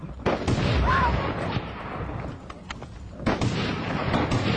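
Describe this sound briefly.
Gunshots.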